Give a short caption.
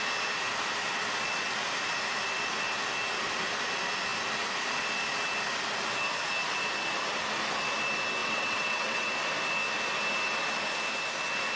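Industrial rug-washing machine running: a loud, steady machine noise with a steady high-pitched whine.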